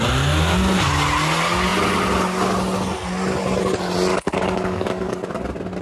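Car engine revving up and held at high revs while the tyres squeal and skid in a burnout. There is a brief break about two-thirds of the way through, then the sound fades.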